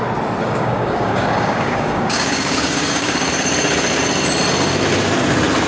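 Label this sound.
machine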